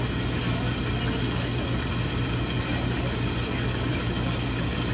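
A machine running steadily: a constant low hum with an even hiss over it, unchanging throughout.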